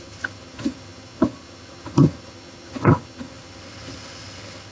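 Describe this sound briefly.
A tarot deck being shuffled by hand: two runs of quick, crisp card slaps.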